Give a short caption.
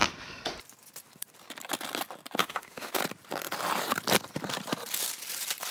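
Unboxing a cardboard box: the box scrapes across the table, packing tape is cut and ripped with scratchy clicks and tearing.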